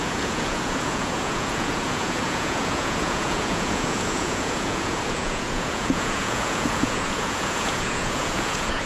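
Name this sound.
river flood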